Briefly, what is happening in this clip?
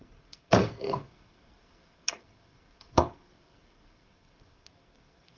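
Embroidery sewing machine stitching in short bursts.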